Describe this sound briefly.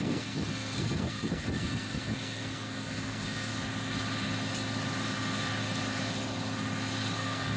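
Tractor diesel engine running steadily under load as it drives a Kuhn power harrow through dry, ploughed soil, a constant drone.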